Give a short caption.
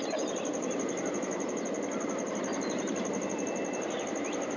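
Steady high, rapidly pulsing insect trill over a low even rush, with a few sharp clicks of clam shells being handled.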